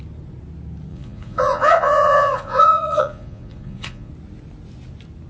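A rooster crowing once, starting about a second in: one call of under one and a half seconds in three joined parts, the last part higher and shorter.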